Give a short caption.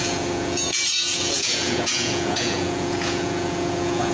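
Steady humming drone of a hydraulic metal-trimming press running, which drops out briefly several times, with clinks and knocks of steel parts being handled and fed into it.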